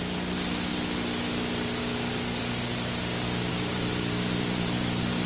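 Steady electrical hum with a constant hiss over it, unchanging throughout: a recording's background noise with no other sound.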